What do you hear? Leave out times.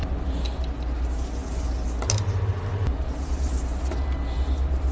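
Wire loop sculpting tool scraping grooves into dry green floral foam: several strokes of scratchy hiss with small crackles, over a low steady rumble.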